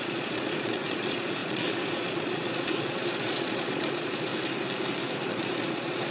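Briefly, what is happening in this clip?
Stick (shielded metal arc) welding arc crackling steadily with a dense patter of small pops as the hot pass is run on 6-inch schedule 40 pipe.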